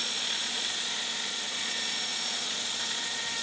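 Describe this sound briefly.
Handheld electric die grinder running with a steady high-pitched whine and hiss as it polishes the steel hemispherical cavities of an injection-mould die by hand, the final finishing stage.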